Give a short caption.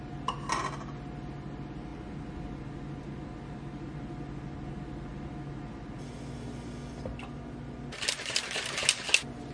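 Kitchen handling sounds over a steady low hum.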